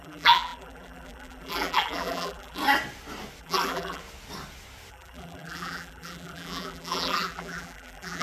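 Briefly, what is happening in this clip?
Three-week-old puppies playing, giving short, high-pitched yips and barks scattered throughout.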